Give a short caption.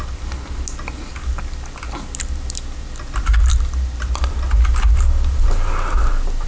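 Typing on a computer keyboard: irregular runs of clicking keystrokes.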